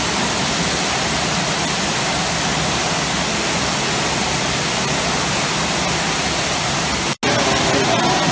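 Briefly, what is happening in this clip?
Steady rushing and churning of water in a hydrotherapy pool.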